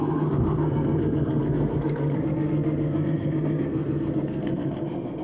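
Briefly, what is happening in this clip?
1:10-scale RGT EX86190 RC rock crawler's electric motor and gear drivetrain whining as it crawls over rocks.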